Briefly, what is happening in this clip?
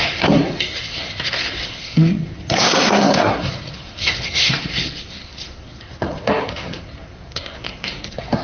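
Thin spun brass shells being handled and fitted together: irregular clinks and knocks of the metal, a few with a short ringing tone.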